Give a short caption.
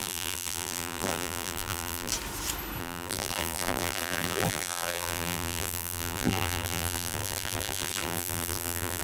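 Paper leaflets and an instruction booklet handled and leafed through, with rustling and crinkling of paper and packaging in a cardboard box.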